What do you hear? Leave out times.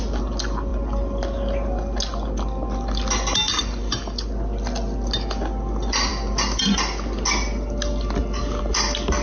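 A person slurping rice noodles from a bowl of khao poon soup and chewing.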